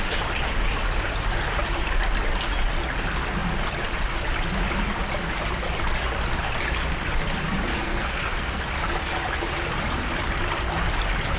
Making a little pause drinking a coffee on the patio.
Wuppertal, Germany, 1 August 2013